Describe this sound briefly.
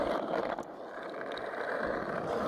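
Skateboard wheels rolling over street asphalt and a concrete sidewalk.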